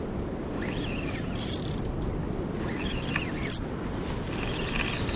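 Steady wind and sea noise, with several short, high scraping hisses as a spinning rod and reel are handled, and a few chirps.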